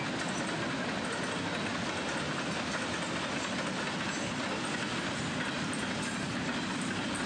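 Florida East Coast Railway freight train rolling past at speed: the loud, steady noise of steel wheels on the rails as a string of covered hopper cars goes by.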